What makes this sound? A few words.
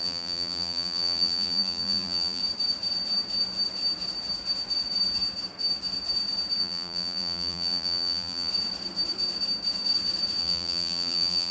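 ringing tone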